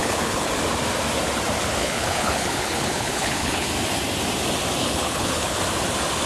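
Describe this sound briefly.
Small five-tier waterfall in a mountain stream, water rushing steadily over and between boulders with an even, unbroken sound.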